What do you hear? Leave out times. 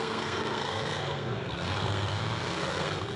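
Several demolition derby cars and trucks running hard, engines revving loud and unevenly as they back up and ram one another, with occasional short bangs of metal on metal from the hits.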